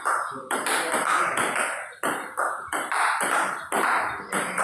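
Table tennis ball clicking against the paddles and the table in a fast rally, about three hits a second, each hit echoing in a hard-walled room.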